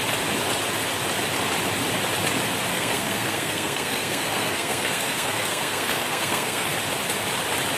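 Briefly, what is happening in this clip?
Steady rain falling, an even continuous hiss.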